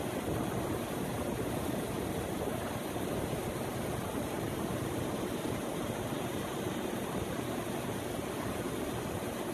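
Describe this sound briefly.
Heavy engine running steadily while the tender's crane lifts a concrete block on heavy chain.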